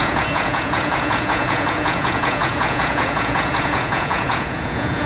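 Sheet-fed paper folding machine running at speed, a steady, fast, even mechanical clatter as sheets feed through its rollers onto the delivery belts. The clatter eases briefly about four and a half seconds in.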